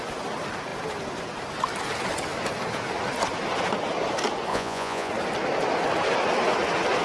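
Surf washing in over a sandy beach: a steady hiss of moving water that swells slightly toward the end, with a few faint ticks.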